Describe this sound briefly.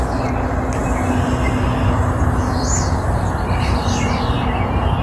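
Birds chirping: several short, high, falling calls scattered over a steady low outdoor rumble.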